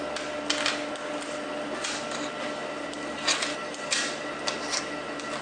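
Small neodymium magnet balls clicking and clattering as rows of them are pressed and snapped together on a tabletop, in scattered short clicks, the loudest a little past halfway, over a faint steady hum.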